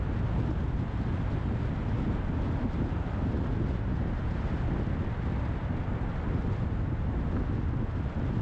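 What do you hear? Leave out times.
A car driving: a steady low rumble of engine and road noise, unchanging throughout.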